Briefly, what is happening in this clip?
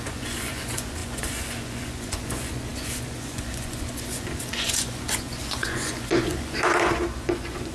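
A small piece of printed paper handled and torn by hand: soft paper rustling and crackling.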